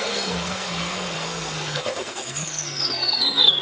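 Turbocharged International pulling tractor's engine running under load, its pitch dropping in steps as it slows at the end of the pull, then a high whine falling steadily over the last two seconds as the turbocharger winds down.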